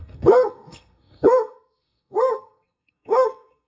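A dog barking four times, about a second apart, each bark rising and then falling in pitch.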